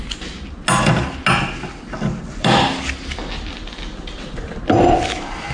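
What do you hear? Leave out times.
Socket wrench and steel die parts clicking and knocking irregularly as the bolt of a homemade dimple die is worked down in a bench vise to press a dimple into a steel plate.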